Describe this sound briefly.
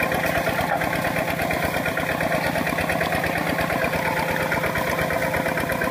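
Single-cylinder diesel of a Kubota RT120 walking tractor running in a steady, rapid chug under load as it tows a trailer through deep mud.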